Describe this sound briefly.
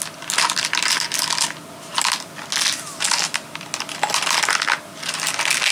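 Plastic buttons rattling and clicking against each other and the glass inside a small glass jar as it is turned and tilted in the hands, a close, dense run of irregular sharp clicks.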